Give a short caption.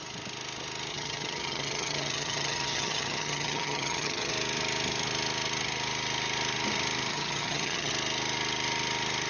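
Small engine of a Casorzo two-wheel tractor running steadily while it pulls a rotating disc plow through the soil.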